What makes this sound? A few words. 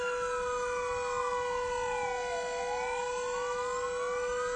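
siren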